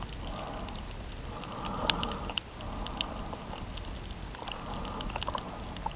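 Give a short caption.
Underwater recording of a diver's breathing.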